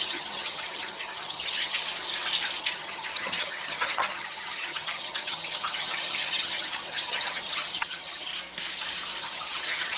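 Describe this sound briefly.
Kitchen tap running as hands are washed under it.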